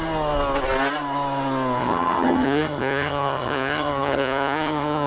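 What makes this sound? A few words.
dirt bike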